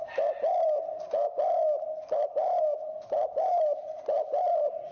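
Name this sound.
dove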